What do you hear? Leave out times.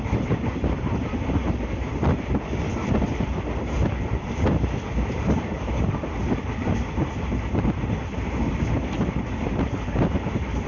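Ranakpur Express passenger coach running at speed, heard from on board: a steady rumble and rush of wheels on the track, with the rapid clickety-clack of rail joints running through it.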